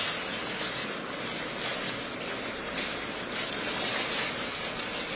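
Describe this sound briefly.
Paper rustling and crinkling as a large sheet is handled and folded back on an easel, with a few sharp crackles.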